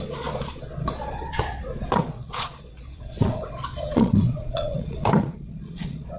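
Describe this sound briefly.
A blade chopping into a young coconut's husk: about a dozen sharp chops at uneven intervals, with faint rustling between them.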